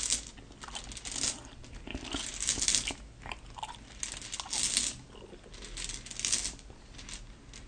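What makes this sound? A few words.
chewing gum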